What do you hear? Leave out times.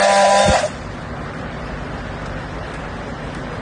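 Battery-powered handheld plastic-strapping tool working on a strap around a baled load: two short motor whirs as it tensions the strap.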